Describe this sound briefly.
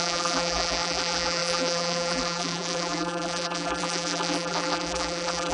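A VDL SB120 Wright Cadet single-deck bus's diesel engine running, heard from on board.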